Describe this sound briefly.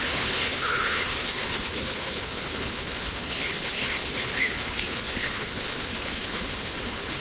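Steady outdoor nature ambience.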